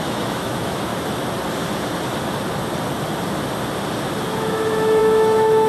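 Steady hiss of room noise; about four and a half seconds in, an organ begins a single held note that swells louder toward the end.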